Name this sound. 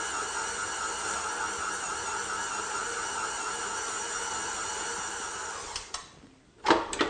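stand mixer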